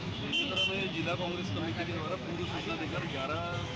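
People talking at a roadside over steady road-traffic noise.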